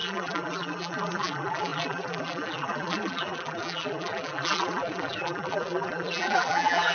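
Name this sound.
rooster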